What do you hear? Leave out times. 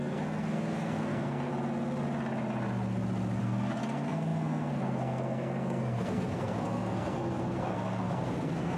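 Lifted mud trucks' engines running at low revs as they wade through deep flood water.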